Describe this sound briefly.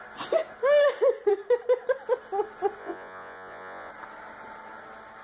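A person laughing.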